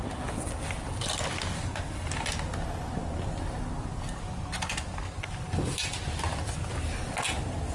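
Hard plastic toy dinosaur figures clicking and knocking against each other as they are handled: scattered light clicks, with the sharpest near the end.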